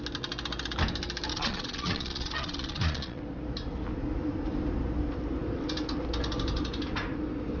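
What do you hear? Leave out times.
Farm machinery engine running steadily.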